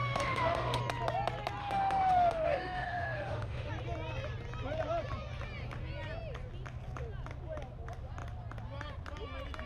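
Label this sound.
crowd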